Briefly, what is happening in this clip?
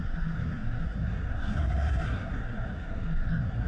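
Wind rushing over a motorcycle at road speed, with the KTM Duke 125's single-cylinder four-stroke engine running steadily underneath.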